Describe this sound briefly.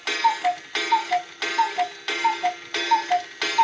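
Black Forest cuckoo clock striking twelve.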